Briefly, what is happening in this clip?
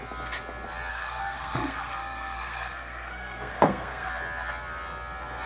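Cordless pet clippers running with a steady buzz as they are worked through a dog's coat.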